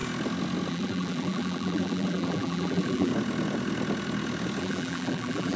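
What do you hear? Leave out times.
1996 Rosco RB48 sweeper's engine running steadily as the machine drives while its rotary broom sweeps the dirt.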